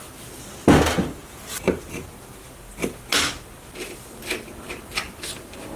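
A few sharp knocks and clicks of parts being handled and fitted on a bench grinder's shaft: an MDF honing wheel being seated and a nut and washer put on, with light rubbing between. The loudest knock comes about half a second in, another near the middle.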